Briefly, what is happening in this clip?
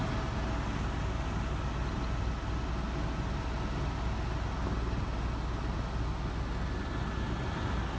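Tour helicopter in flight heard from inside the cabin: a steady, loud drone of engine and rotor with a thin high whine running through it.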